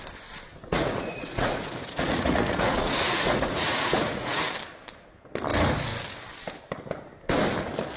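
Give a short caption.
Fireworks going off in rapid succession: a near-continuous run of bangs and crackling.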